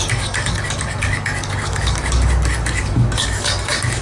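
A fork stirring runny kefir batter in an enamel bowl, with quick, irregular clinks and scrapes of the tines against the bowl.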